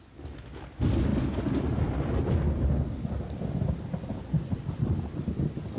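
Thunder rumbling over rain: a low rumble swells about half a second in, then jumps loud about a second in and rolls on with crackles.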